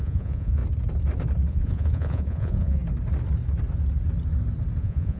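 Steady low rumble of a car driving slowly on a wet dirt road, heard from inside the cabin, with scattered faint ticks over it.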